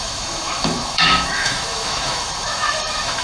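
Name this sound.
cooking pot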